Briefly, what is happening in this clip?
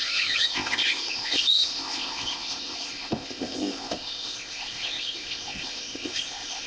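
Small birds chirping and calling over a thin, steady high trill.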